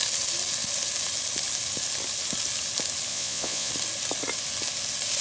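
Chopped onions dropped into hot oil with browned garlic, setting off a loud, steady sizzle that starts suddenly just after the start. A few light taps of a wooden spatula stirring the onions.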